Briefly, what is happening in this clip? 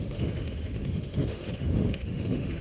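Mountain bike riding fast down a dry dirt trail, recorded on the bike or rider: a steady low rumble of tyres on dirt and wind on the microphone, with frequent rattles and clicks from the bike over stones.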